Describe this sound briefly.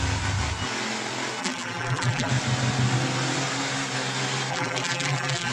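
Diesel engine of a loaded log truck running under load as it crawls along a rough dirt road.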